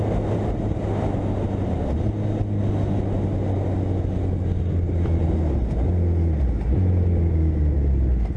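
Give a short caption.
Suzuki Hayabusa's inline-four engine running at steady cruising revs under heavy wind rush.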